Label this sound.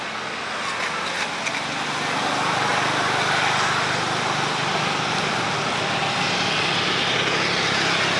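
motor vehicle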